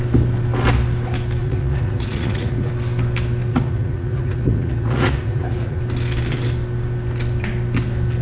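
Poker chips clicking against each other as a player handles his stacks: scattered single clicks and two longer runs of clattering, about two and a half seconds in and again around six and a half seconds, over a steady low hum.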